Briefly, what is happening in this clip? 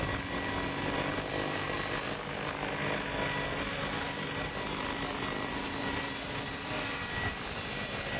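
Electric RC helicopter's motor and rotor whining as it comes down and lands, over a steady rushing background.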